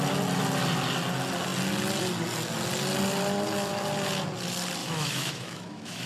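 Several figure-8 race cars' engines running together, their pitch rising and falling as the cars accelerate and back off through the turns on the dirt track.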